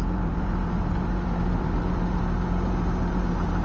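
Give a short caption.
R-410A heat pump outdoor unit running in heating mode.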